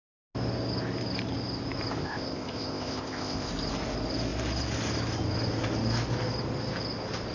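Crickets chirping in a steady, high, continuous trill, over a low steady background hum.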